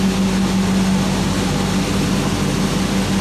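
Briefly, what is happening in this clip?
Machinery in a puffed-rice mill running steadily: an even, loud hum built on one strong low tone.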